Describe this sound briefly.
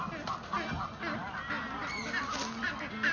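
A nesting colony of Australian white ibis calling: a dense chorus of short, overlapping calls runs throughout, with higher, briefer calls mixed in.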